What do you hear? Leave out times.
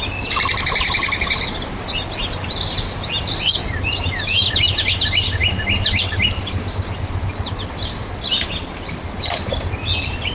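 Small birds chirping and twittering repeatedly with short high calls and trills.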